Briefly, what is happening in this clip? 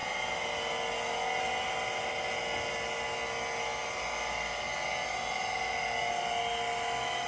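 Harig 618 surface grinder's spindle motor running steadily with the grinding wheel spinning: a steady whine made of several held tones.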